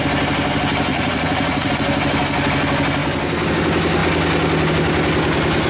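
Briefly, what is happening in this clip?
Band sawmill's engine running steadily.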